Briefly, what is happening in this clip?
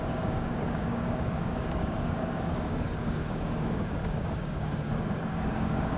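Snowmobile engine running at speed, a steady drone.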